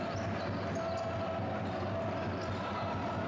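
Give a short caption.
Basketball game in a large sports hall: steady crowd noise with a basketball bouncing on the court.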